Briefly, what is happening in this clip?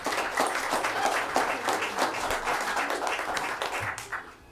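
Audience applauding.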